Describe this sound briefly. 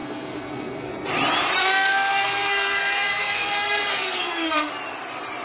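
A hand-held power tool runs steadily with a hum throughout.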